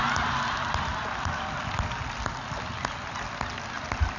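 One person clapping slowly and steadily, about two claps a second, over audience noise that fades away in the first second or two.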